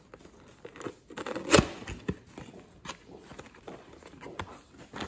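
Cardboard baseball card box being handled and its flaps opened: soft rustling and scraping with a few sharp clicks, the loudest about one and a half seconds in.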